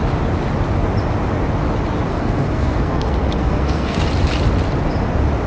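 Steady low outdoor background rumble, with a few faint high ticks a little past the middle.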